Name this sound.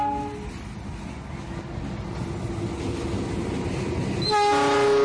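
train horn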